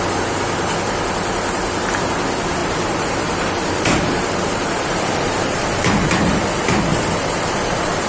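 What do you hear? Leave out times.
Steady machine noise of an embroidery workshop, a continuous whirring hiss with a low hum under it, broken by a few light knocks as the fabric and the loose rails on the machine table are handled.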